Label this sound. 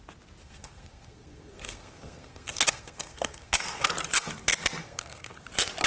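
packing tape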